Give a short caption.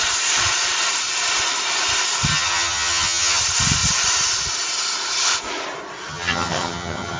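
Cutting torch burning through steel.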